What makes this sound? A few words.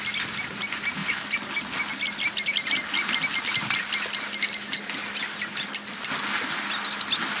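chirping animals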